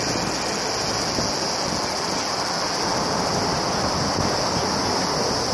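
Outdoor ambience of a summer day: a steady, high-pitched insect drone, a cicada chorus, over a low wash of general background noise.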